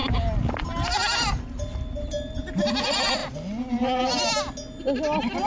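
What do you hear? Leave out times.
A flock of goats and sheep bleating, one call after another and often overlapping.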